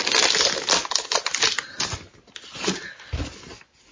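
Clear plastic bag around a blood pressure monitor crinkling as it is handled: dense crackling for about the first two seconds, then a few sparser, softer rustles.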